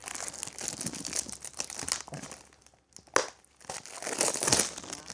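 Plastic wrapping crinkling and tearing as a boxed software package is unwrapped by hand, in irregular rustles, with a sharp click just before three and a half seconds in and louder rustling about four and a half seconds in.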